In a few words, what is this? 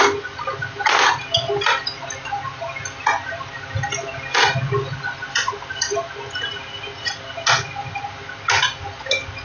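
laptop keyboard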